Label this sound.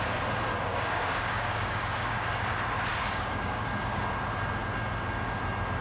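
locomotive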